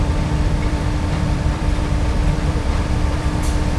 Oldenburg, at the river Hunte, large animal food factory drone
(Sony PCM D50, DPA4060)